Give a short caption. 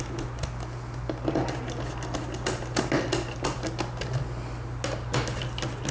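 Screwdriver tightening the screws that fasten a mid-range speaker to its plastic housing: a run of small irregular clicks and ticks, over a steady low hum.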